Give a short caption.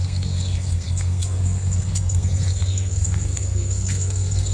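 Outdoor ambience of birds chirping in short rising and falling calls.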